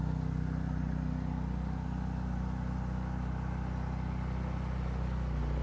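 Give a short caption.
Small gasoline engine of a rear-tine garden tiller running steadily under load as its tines churn sand into clay soil.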